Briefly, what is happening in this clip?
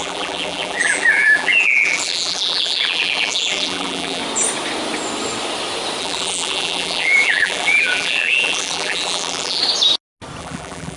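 Songbirds singing.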